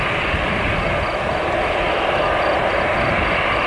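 Jet airliner engines running at low taxi power: a steady rushing noise over a low rumble.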